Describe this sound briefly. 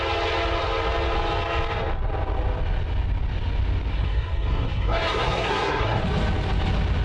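Norfolk Southern freight train approaching, led by a GE AC44C6M locomotive sounding its air horn in four long blasts, with a low diesel rumble that grows louder as the train nears.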